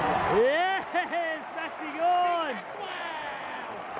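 A man close to the microphone cheering with several loud, drawn-out shouts over the crowd noise of a football stadium, reacting to a long set shot at goal.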